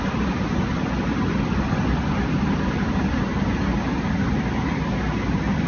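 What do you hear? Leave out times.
A steady, even low rumble of background noise, with no distinct sounds standing out.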